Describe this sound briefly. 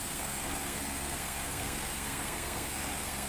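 AgustaWestland AW109 helicopter running on the ground with its main rotor turning: a steady high turbine whine over a low, even hum from the engines and rotor.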